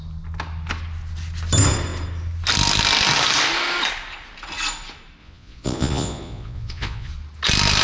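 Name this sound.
impact wrench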